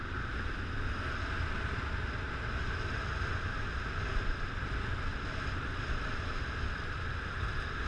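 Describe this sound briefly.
Motorcycle ridden over a dirt track, heard through a bike-mounted action camera: steady engine and tyre noise under heavy wind rumble on the microphone.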